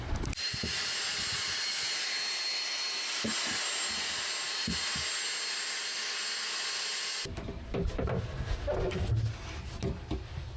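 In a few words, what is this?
vacuum cleaner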